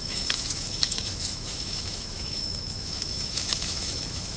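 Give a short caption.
Wild boar and piglets foraging: scattered rustles and clicks.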